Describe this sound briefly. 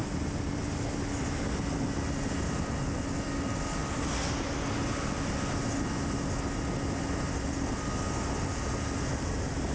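Honda sport motorcycle cruising on the highway: steady engine note under heavy wind rush.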